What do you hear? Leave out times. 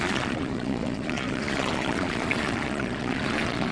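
Water rushing and splashing along the hull of a boat under way, over a steady low engine hum.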